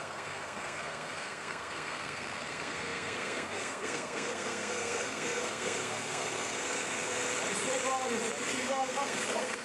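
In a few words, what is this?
tractor engine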